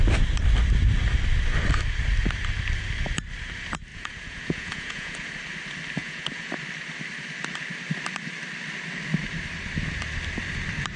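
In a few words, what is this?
truck engine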